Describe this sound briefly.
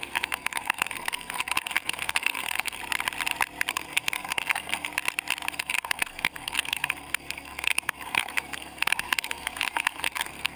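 Kawasaki KFX700 ATV's V-twin engine running under the rider's throttle, its pitch rising and falling, beneath a dense, rapid crackle of rain and hail striking the waterproof camera housing.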